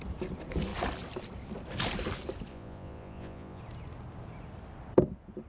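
Handling noise on a kayak as a pike is landed in a net: two short noisy bursts and scattered small knocks and rattles, then one sharp loud knock about four and a half seconds in.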